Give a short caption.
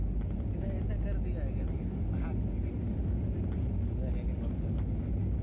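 Airbus A320-family jet airliner's engines at takeoff power heard from inside the cabin: a loud, steady, deep rumble through the takeoff roll.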